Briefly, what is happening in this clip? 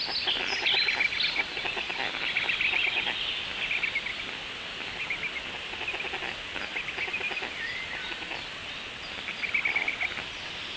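Birds calling.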